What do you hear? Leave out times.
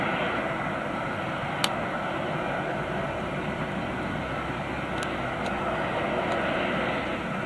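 Airbus A320's IAE V2500 turbofan engines running at taxi power: a steady jet rush and whine that grows louder past the midpoint as the airliner turns toward the listener.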